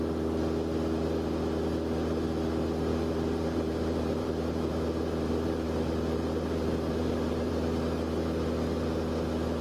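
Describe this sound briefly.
Cessna 172's piston engine and propeller droning steadily in flight, heard from inside the cabin. The pitch and level hold even, with no change in power.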